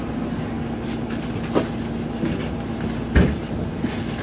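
Inside a MAZ 203 low-floor city bus on the move: steady engine and road noise with a constant hum. The body knocks and rattles over the road, with a sharp knock about two seconds in and a heavier thump a little past halfway.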